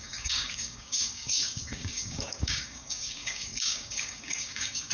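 Small white dog at its food plate making faint, irregular soft clicks and snaps, one or two a second, the sharpest about four seconds in.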